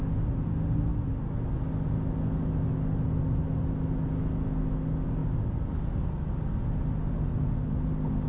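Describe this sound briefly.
Dodge Challenger Scat Pack's 392 (6.4-litre) HEMI V8 droning steadily with tyre and road noise, heard from inside the cabin while cruising at an even speed.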